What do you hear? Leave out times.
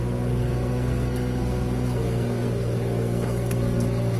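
Kubota KX018-4 mini excavator's three-cylinder diesel engine running with a steady drone as its arm digs under and tears out a holly bush. A few faint cracks can be heard over the engine.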